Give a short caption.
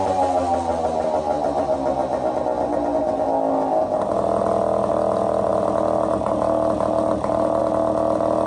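Small outboard motor running on a test stand with its leg in a bucket of water.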